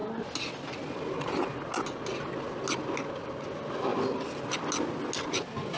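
Eating sounds: ganjjajang noodles being slurped and chewed, with chopsticks clicking and tapping against the bowls in a scattering of sharp clicks, the loudest about two seconds in.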